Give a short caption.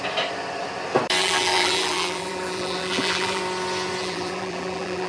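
Workshop sound with a steady low machine hum and stretches of hiss that start and stop abruptly.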